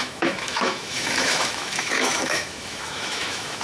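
A few light clicks and taps from handling a small plastic tub of linseed oil, sharpest in the first second and quieter after about two and a half seconds.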